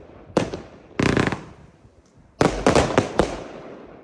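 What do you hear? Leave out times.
Consumer firework batteries (compound cakes) firing.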